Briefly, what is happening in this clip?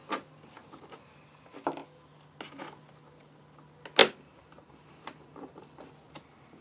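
Hand work on the carburetor of a Holzfforma G660 chainsaw: irregular clicks, taps and knocks of plastic and metal parts being handled and worked loose.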